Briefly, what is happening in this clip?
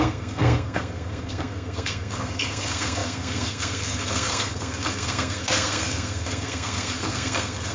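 Kitchen sink tap running in short spells, with scattered knocks and clatter of dishes and utensils, over a steady low hum.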